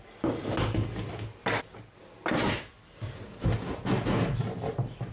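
About six separate knocks and clicks, the loudest about halfway through, from handling a silicone caulking gun on a laminate kitchen worktop.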